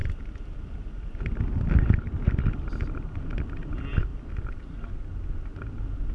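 Vehicle driving on a rough dirt road, heard from its dashboard: a low rumble of engine and tyres with rattles and knocks from the cabin as it goes over bumps, heaviest from about one and a half to three seconds in.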